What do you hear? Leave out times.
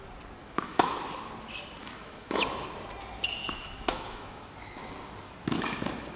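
Tennis rally on a hard court: a ball struck back and forth with racket hits and court bounces.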